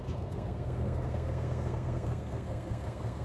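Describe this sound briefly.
M35A2 army truck's inline-six multifuel diesel engine running steadily, heard close from on top of the truck.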